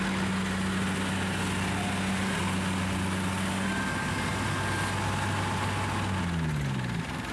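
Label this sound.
engine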